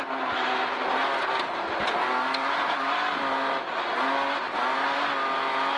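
Rally car's engine running hard at high revs, its pitch mostly steady with a few brief dips, over steady road noise from the tyres, heard from inside the car.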